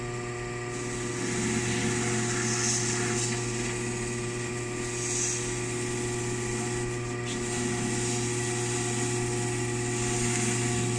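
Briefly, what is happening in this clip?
Dental polishing lathe running steadily with a black bristle brush wheel, rubbing against the acrylic of a lower denture with polishing paste. It gives a steady motor hum with a rough brushing hiss over it, the first polishing step that smooths away the roughness left by the acrylic bur.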